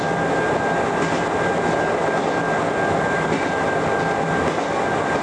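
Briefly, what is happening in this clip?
Chichibu Railway 5000 series electric train running at steady speed, heard from the driver's cab: steady running noise of wheels on rails with faint clicks and a steady high tone.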